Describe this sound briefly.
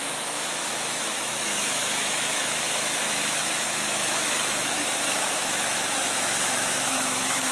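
Max IV 6x6 amphibious ATV's engine running steadily as the machine drives out of the water and across mud, growing gradually louder as it approaches.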